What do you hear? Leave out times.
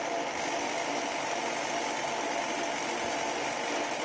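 4x36 belt sander running steadily, its abrasive belt grinding down a knife's epoxy resin handle.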